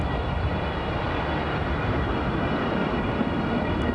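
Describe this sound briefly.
Diesel locomotive hauling a passenger train, heard from an open carriage window: steady engine and wheel-on-rail noise.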